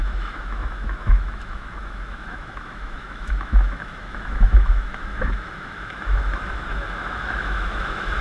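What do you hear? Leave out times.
Rushing river water and low buffeting on a camera mounted at the bow of an inflatable raft, with scattered knocks and clicks.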